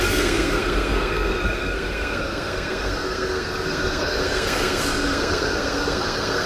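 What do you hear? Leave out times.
City street traffic on a tram route: a steady low rumble of passing cars and trams, with faint whines that slide slowly in pitch.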